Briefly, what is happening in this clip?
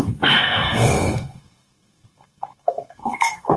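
Scattered knocks and light clatter from someone fetching a cup of water in a kitchen.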